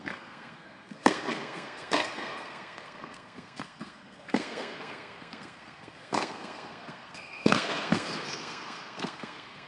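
Tennis rally on an indoor court: sharp racket strikes and ball bounces a second or two apart, each ringing on in the echo of the big hall.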